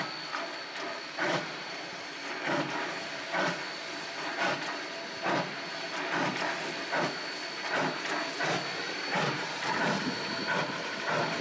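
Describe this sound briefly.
Narrow-gauge K-37 class 2-8-2 steam locomotive working a freight train.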